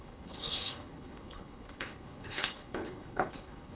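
Metal fork clinking and scraping against food and a glass baking dish while a hamburger steak is cut. There is a short hiss about half a second in, then a handful of sharp clicks in the second half.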